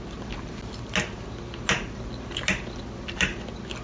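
A person chewing chicken and mushrooms with the mouth close to the microphone. Four sharp, wet mouth clicks come at an even chewing pace, about three-quarters of a second apart.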